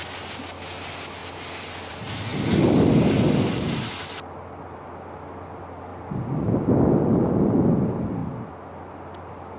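Potato and aubergine pieces sizzling in oil in a kadai, a steady hiss that stops abruptly about halfway through. Two low rumbling swells, each about two seconds long, come about two and a half and six and a half seconds in.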